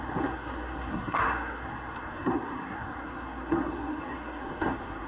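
Metal spatula knocking and scraping against a metal wok while stirring bawang frying in a little oil. About five separate clinks, some ringing briefly, with the loudest about one and a half seconds in and near the end.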